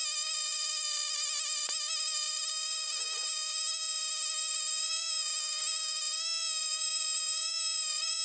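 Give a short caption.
Champion LM5645 petrol lawn mower running at a steady speed while mowing and mulching, heard as one steady high-pitched whine with a faint wobble.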